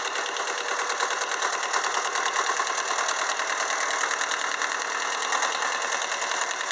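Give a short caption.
Kubota B5000 compact tractor's two-cylinder diesel engine idling steadily.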